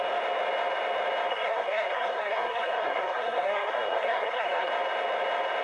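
Model diesel locomotive's onboard sound system playing a recorded EMD SD45 prime mover, revved up and running steadily at a high throttle notch, with a steady high whine over it and no deep bass.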